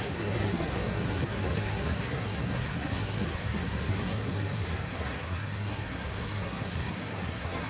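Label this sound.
freight train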